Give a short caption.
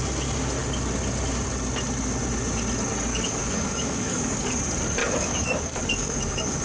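A vehicle's engine and road noise heard from inside while driving.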